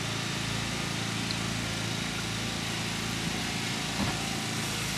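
Steady low motor hum.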